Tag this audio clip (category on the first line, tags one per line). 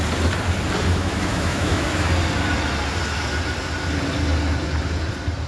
Sound effects > Vehicles
vehicle
transportation